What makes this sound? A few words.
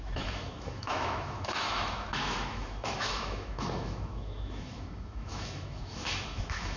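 footsteps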